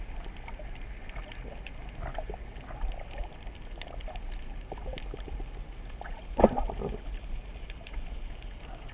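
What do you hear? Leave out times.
Underwater sound on a coral reef as picked up by a submerged camera.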